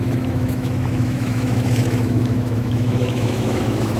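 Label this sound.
motorboat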